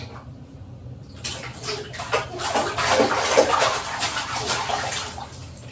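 Water splashing and sloshing in a baby bathtub during a bath. It picks up about one and a half seconds in, with quick irregular splashes, and dies down near the end.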